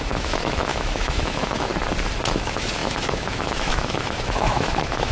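Heavy rain falling steadily on the surface of a pond, many separate drop ticks over a steady hiss.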